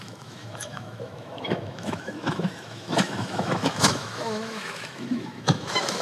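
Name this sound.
seabird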